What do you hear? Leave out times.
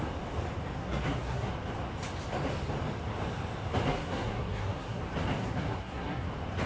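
Osaka Municipal Subway 66 series train running along the line, with a steady rumble of running noise and the wheels clicking over rail joints again and again at uneven intervals.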